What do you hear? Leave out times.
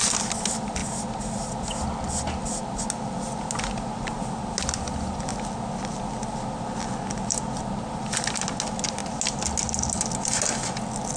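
Freezer paper being peeled off a painted rock: scattered short crackles and scratches of the paper, in clusters, over a steady background hum.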